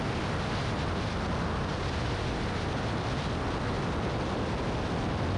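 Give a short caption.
Steady rush of freefall wind blasting over a microphone on a camera falling with skydivers. It is loud and even throughout.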